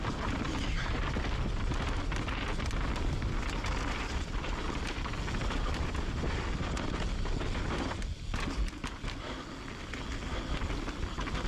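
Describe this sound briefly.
Mountain bike ridden fast down a dirt trail: a steady wind rumble on the microphone over the rattle and clatter of tyres and bike on rough ground, with many sharp knocks.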